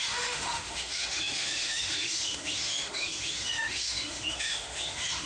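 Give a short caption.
A large flock of captive parakeets calling all at once: a dense, unbroken chatter of short high-pitched calls.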